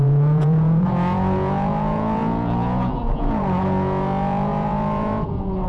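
Honda Civic rally car's engine heard from inside the cabin, pulling hard through the gears. Its pitch climbs, drops at an upshift about three seconds in and climbs again. Near the end the pitch falls and the engine goes a little quieter.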